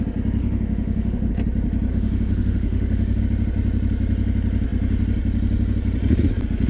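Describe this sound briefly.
Yamaha Ténéré 700's 689 cc parallel-twin engine running on the move, its pitch climbing and falling several times as the throttle is opened and eased off.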